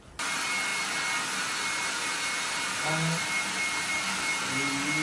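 Handheld hair dryer switched on about half a second in, blowing steadily with a faint high whine.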